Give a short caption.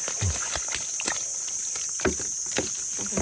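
Steady high-pitched insect drone, with scattered short clicks and knocks over it.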